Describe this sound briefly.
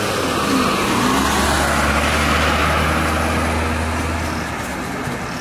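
A motor vehicle passing by.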